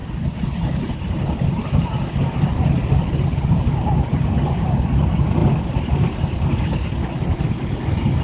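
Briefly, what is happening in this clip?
Steady low drone of heavy diesel engines running, as from fire apparatus at a working fire.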